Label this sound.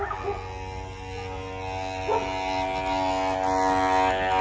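motor hum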